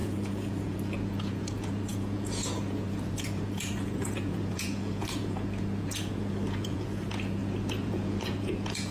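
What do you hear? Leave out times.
Close-miked mukbang eating sounds: biting and chewing braised pork belly and lettuce.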